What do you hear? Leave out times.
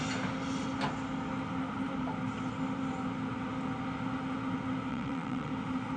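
JCB crawler excavator's diesel engine running steadily under working load.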